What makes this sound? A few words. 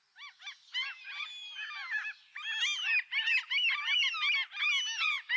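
gull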